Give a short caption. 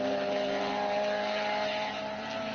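Racing cars from a GT300 and Toyota GT86 race lapping a circuit at speed, one after another. Their engine and exhaust notes climb through the gears and sweep down in pitch as each car passes.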